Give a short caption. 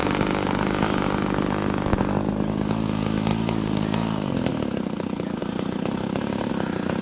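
Radio-controlled T-28 Trojan model plane's small engine and propeller running, its pitch rising and falling several times as the throttle is opened and eased, growing gradually fainter as the plane taxis away.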